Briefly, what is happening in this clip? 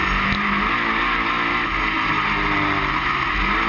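A dirt-track race car's engine heard from inside the cockpit at racing speed, under a loud steady rush of engine and wind noise.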